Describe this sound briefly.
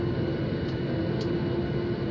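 Boeing 737-800's CFM56-7B turbofan engines and rushing air heard from inside the cabin on approach: a loud, steady rumble and hiss with a held engine whine.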